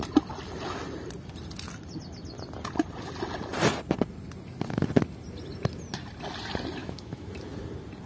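Balls of groundbait thrown into a pond, landing with short faint plops in the water, a few seconds apart, the clearest about four and five seconds in. Birds chirp faintly between them.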